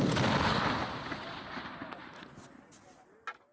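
Whitworth rifled cannon firing: one sudden blast a moment in, its boom rolling away and fading over about three seconds.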